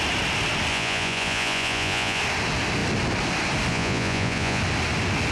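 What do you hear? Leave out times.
Tortum Waterfall's water falling into its pool: a loud, steady rush of noise.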